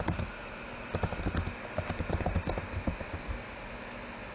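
Typing on a computer keyboard: an irregular run of key clicks that stops about three and a half seconds in.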